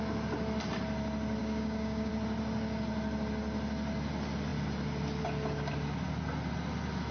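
Volvo excavator's diesel engine running under load with a steady whine as its grab lifts a car. The whine shifts lower about four seconds in.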